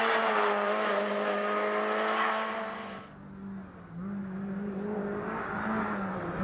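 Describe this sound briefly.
Renault Clio RS N3 rally car's four-cylinder engine driven hard, its revs rising and falling with gear changes and lifts through bends. There are several passes cut together.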